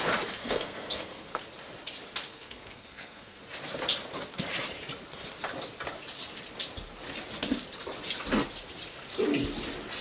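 Irregular footsteps and scrapes on wet chalk rubble and timber, with water dripping and trickling in the tunnel.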